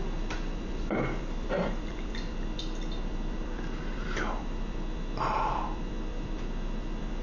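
Water and imitation honey swirled in a ceramic bowl for the honeycomb test: faint sloshing, with a few soft knocks and clicks from handling the bowl on its plate.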